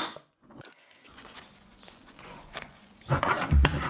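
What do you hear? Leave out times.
Hand work on a rusty VW T25 Syncro brake caliper on a bench: a steel pick scraping in the piston bore to lift out the piston seal, and irregular knocks and clunks as the caliper is handled and set down.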